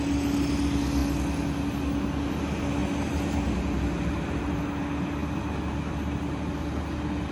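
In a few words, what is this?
truck engine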